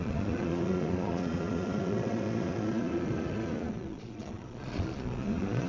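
Backhoe loader's diesel engine, heard from the operator's seat, revving up and holding high. It drops back about three and a half seconds in, then climbs again near the end.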